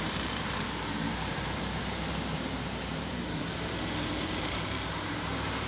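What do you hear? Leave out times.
Dyson Ball Animal Multifloor upright vacuum cleaner running on deep plush carpet on its low-pile setting, a steady high motor whine over a low brush-roll hum, with a slight strain on the brush roll motor but no cutting out.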